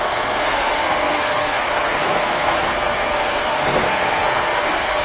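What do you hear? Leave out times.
Oxy-fuel cutting torch hissing steadily as it cuts through steel, with a steady mid-pitched hum underneath.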